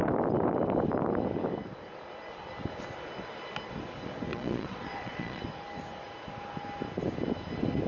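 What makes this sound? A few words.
jet aircraft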